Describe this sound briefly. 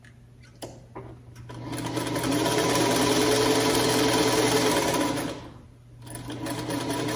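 Black electric sewing machine stitching a quarter-inch seam in pieced fabric strips.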